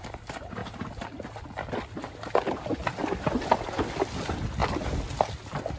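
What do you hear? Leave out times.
Horses walking through a shallow creek, hooves splashing and clopping in an uneven run of steps.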